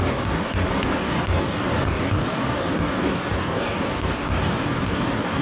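Chalk tapping and scratching on a blackboard as letters are written: a string of short, sharp, irregular taps, about three a second.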